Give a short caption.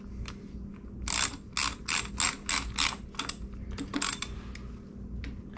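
Hand ratchet clicking as it tightens the shift lever bolt.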